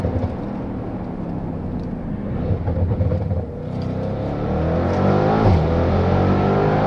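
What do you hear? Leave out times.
Tuned Audi RS7 C8's twin-turbo V8, heard from inside the cabin while driving. The engine note rises and falls with the revs, with several brief surges in loudness.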